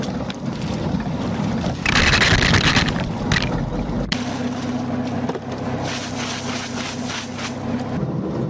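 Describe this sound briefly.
A fishing boat's engine running steadily.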